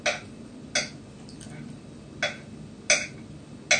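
A spoon clicking faintly against a plate five times at uneven intervals while it scoops a hollow into a mound of soft kali dough.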